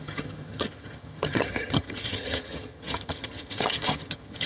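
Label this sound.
hand brushing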